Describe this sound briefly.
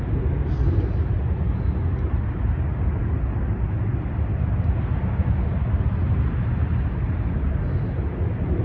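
Steady low outdoor background rumble.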